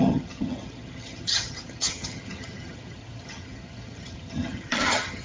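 A metal spoon scooping thick muffin batter from a stainless steel mixing bowl and dropping it into paper liners in a muffin tin. A few short scrapes and clicks with quiet gaps between them, and a longer scrape against the bowl near the end.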